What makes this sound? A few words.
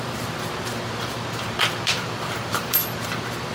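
metal clamps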